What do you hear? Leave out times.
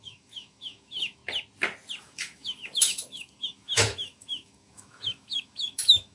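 Ducklings peeping.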